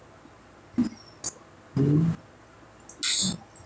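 Sparse meal-table sounds: a couple of light clicks, a short low hum of a voice a little past one and a half seconds in, and a brief hiss about a second later.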